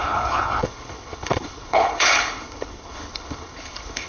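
Electric citrus juicer's motor humming steadily, cutting off under a second in. About two seconds in come two sharp clinks of kitchenware, the second louder and ringing briefly.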